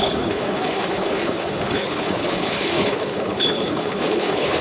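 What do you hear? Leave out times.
Detergent powder pouch-packing machine (vertical form-fill-seal type) running.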